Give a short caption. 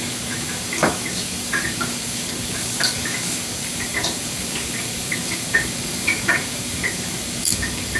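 Scattered faint clicks and ticks of metal tweezers picking up and setting down beetle elytra (wing cases) on a wooden board.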